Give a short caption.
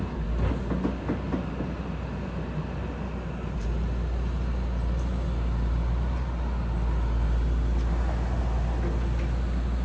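Hyundai R170W-7A wheeled excavator's diesel engine running while the boom lifts and the upper structure swings, the engine note going up and down with the hydraulic load in louder stretches.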